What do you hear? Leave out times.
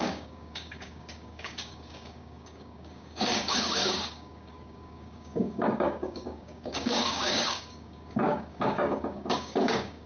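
Electric-motor parts and hand tools being handled on a small workbench: scattered clanks and knocks of metal being picked up and set down.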